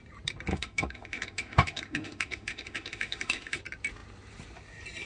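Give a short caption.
A metal teaspoon stirring a drink in a ceramic mug, clinking quickly and repeatedly against the sides.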